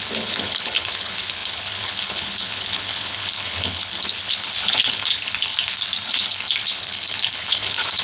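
Shami kebab patties shallow-frying in oil in a nonstick pan: a steady sizzle full of small crackling pops, growing busier from about three seconds in as a metal spatula works among the patties.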